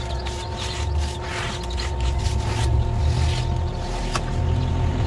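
Hand scrubbing inside an empty hatcher cabinet, a series of short rubbing strokes every half second or so. Under it runs a steady low engine-like rumble that grows louder towards the end.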